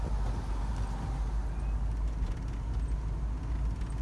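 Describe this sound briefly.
Iveco Daily motorhome driving on the road, a steady low engine and road rumble.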